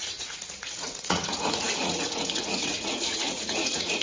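Mustard seeds and urad dal spluttering and crackling in hot oil for a tempering, a steady sizzle that gets louder about a second in.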